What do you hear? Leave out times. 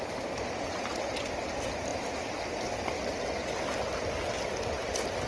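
River water rippling and trickling over a shallow pebble bed at the bank: a steady rushing, with a few faint clicks.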